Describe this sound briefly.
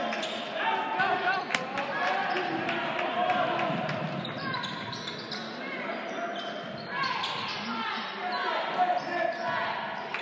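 Basketball dribbled on a hardwood gym floor during a game, the bounces echoing in the hall over the steady voices of players and spectators.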